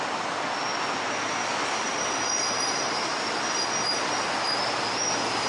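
JR Freight EF210 electric locomotive hauling a freight train toward the station, a steady rumble of the train on the rails. Thin high tones come and go above it.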